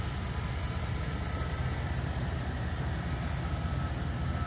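GMC Savana van's engine idling steadily with the hood open, warming up to operating temperature after a radiator replacement.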